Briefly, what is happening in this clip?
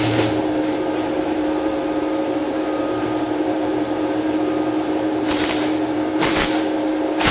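Arc welding on a steel stair railing: a steady electrical hum with a hiss, broken by scattered sharp pops and clicks.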